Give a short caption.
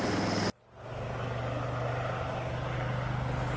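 HAL Light Combat Helicopter flying a display, its turbine whine and rotor noise steady and loud.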